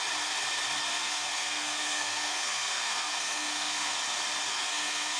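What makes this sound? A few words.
CNC router spindle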